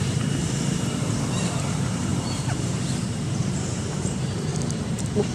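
Steady outdoor background noise: a low rumble with faint, scattered high chirps and ticks over it.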